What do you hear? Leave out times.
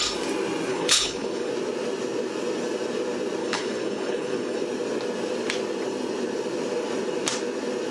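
Hand hammer striking a hot chisel driven into a red-hot square steel bar on an anvil, cutting slits down the bar. The blows come in runs of a few at a time with short pauses between. A steady roar from the lit gas forge runs underneath.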